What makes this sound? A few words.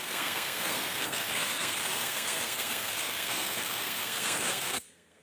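air blow gun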